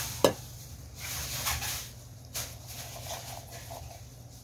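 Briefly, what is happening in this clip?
A stainless-steel bowl and a metal tray clinking and scraping as chopped spring onions are tipped out onto flour, with brief rustling in between.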